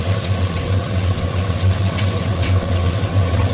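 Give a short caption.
Steady low hum of a kitchen extractor fan under an even hiss of food sizzling in hot oil, with small crackles.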